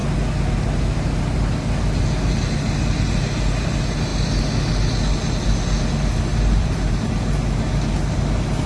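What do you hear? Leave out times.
Intercity bus on the move: a steady low engine drone with even road and tyre noise.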